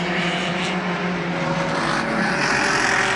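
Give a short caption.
Mini Stock race cars' four-cylinder engines running hard at speed around the oval, several cars at once, the engine pitch rising and falling as they go through the turns and down the straights.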